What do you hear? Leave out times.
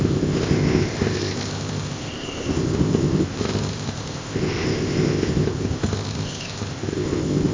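Domestic cat purring softly and steadily.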